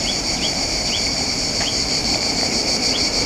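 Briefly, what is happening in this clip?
A steady, high-pitched chorus of insects buzzing without a break.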